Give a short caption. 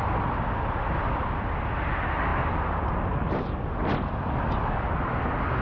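Steady wind and road noise from a vehicle moving along a wet road.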